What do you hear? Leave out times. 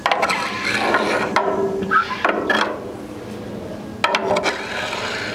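Metal griddle scraper dragged in repeated strokes across a wet rolled-steel griddle top, pushing rinse water off; several strokes begin with a sharp click as the blade lands on the steel.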